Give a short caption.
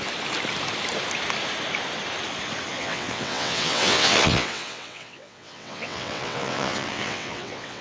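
Shallow ocean surf washing and churning in the shallows, a steady rush of water.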